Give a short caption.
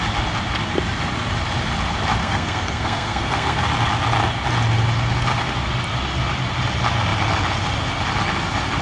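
Chainsaw running steadily, heard from far off.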